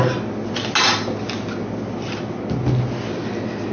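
A clothes hanger holding a shirt clinks once, sharply, about a second in, followed by faint rustling of the garment being handled.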